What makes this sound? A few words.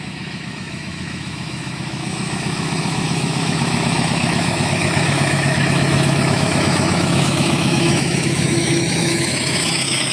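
train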